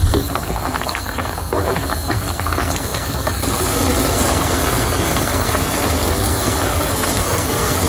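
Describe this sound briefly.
Pot of pulao rice and peas boiling in spiced water: a steady bubbling and hissing as the water cooks down into the rice.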